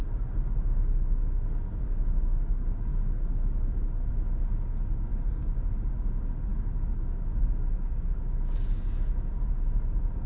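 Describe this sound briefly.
Steady low rumble of a car idling, heard from inside the cabin.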